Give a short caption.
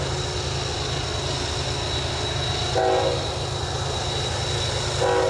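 GE ET44AC and ES44AC diesel locomotives working slowly uphill under load, with a steady low engine rumble.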